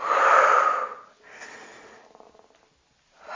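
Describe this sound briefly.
A woman's audible breaths as she exercises: two breathy sounds.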